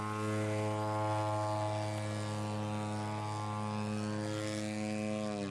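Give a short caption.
Gas engine and propeller of a 42% Solution XX giant-scale RC aerobatic plane running steadily in flight.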